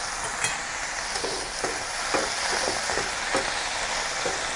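Broccoli sizzling in a hot wok in oil and a splash of water, a steady hiss, as it is tossed with chopsticks and a wooden spatula that tap lightly against the pan every half second to a second.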